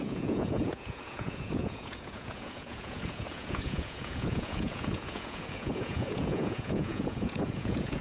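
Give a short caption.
A mountain bike rolling fast down a dirt singletrack: a continuous rumble and rattle from the tyres and bike, with wind buffeting the action camera's microphone.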